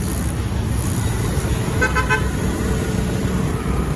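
Road traffic: motorcycle and scooter engines running past with a steady rumble, and a vehicle horn giving a few quick short toots about two seconds in.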